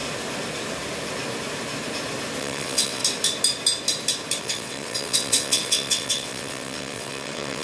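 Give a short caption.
Disposable dental mask production machine running with a steady mechanical hum.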